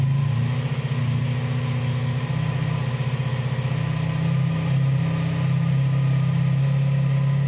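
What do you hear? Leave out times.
Honda VF700 Magna's V4 engine cold-started: after a few light clicks.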